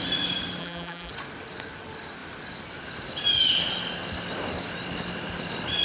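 Steady high-pitched chorus of insects in a summer field, with two short high chirps, one about three and a half seconds in and one near the end.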